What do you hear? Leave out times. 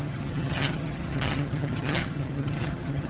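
Electric-assist recumbent trike climbing a steep road: a steady hum from the drive.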